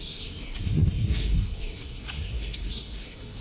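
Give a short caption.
Songbirds chirping on and off throughout, with a few low rumbles.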